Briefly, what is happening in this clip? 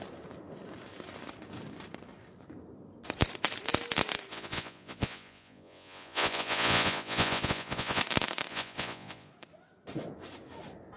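Small ground firework spraying sparks.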